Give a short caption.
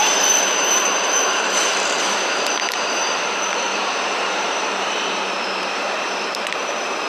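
E7 series Shinkansen train pulling into the platform, its running noise and motor whine slowly falling in pitch and fading as it slows.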